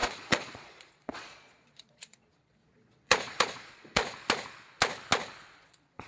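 Handgun fired in a rapid string of about eleven shots, mostly in pairs about a third of a second apart, each with a short echo. A pause of about two seconds comes after the first four shots.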